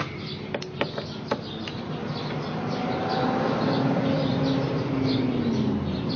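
Small birds chirping over and over, a few sharp metal clicks from a hex tool on a motorcycle body-panel bolt in the first second and a half, then a passing vehicle swelling up and fading away through the middle, the loudest sound.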